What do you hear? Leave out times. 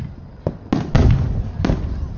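Aerial fireworks shells bursting overhead: a quick, irregular series of about a dozen sharp bangs, each with a short echoing tail.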